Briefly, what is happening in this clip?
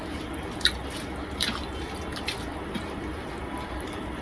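Fingers squishing and mashing rice with dal on a plate, with chewing and many small scattered clicks, over a steady low hum.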